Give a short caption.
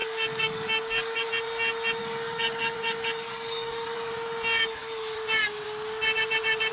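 Small handheld electric rotary tool running with a steady high whine, its spinning bit scratching into a board surface in quick runs of short strokes as it engraves lines and dots.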